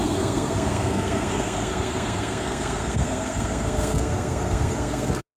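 Steady rumble of road traffic at a street, with a vehicle engine running.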